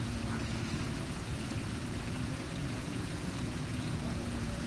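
Steady splashing of water from pond aerator fountains, with a faint low steady hum running through most of it.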